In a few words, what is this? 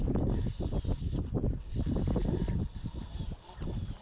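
wind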